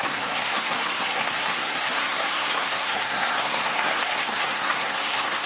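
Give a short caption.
A strong jet of water gushing from an outlet in a stone wall and splashing onto the rocks below: a steady, loud rush of water.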